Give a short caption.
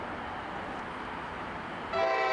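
Approaching commuter train sounding its horn.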